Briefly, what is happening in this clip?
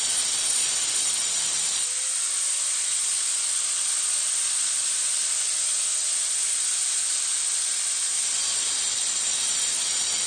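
An electric handheld power tool runs under load, cutting or grinding, with a loud steady high whine.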